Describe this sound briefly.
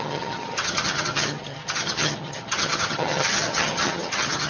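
Electromechanical relays and crossbar switches of a No. 1 Crossbar office clicking and clattering in rapid irregular bursts as the repaired marker sets up a test call.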